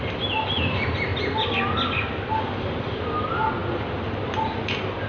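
Small birds chirping in the background: short whistled notes repeating about once every second, and a quick run of falling chirps in the first half. A sharp click about four and a half seconds in.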